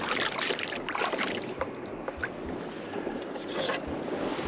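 Water lapping and splashing against a kayak hull, with a few light knocks and rattles in the first second or so as gear on the boat is handled.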